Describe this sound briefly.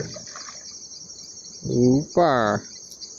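Steady high-pitched chorus of insects trilling, with a couple of soft knocks.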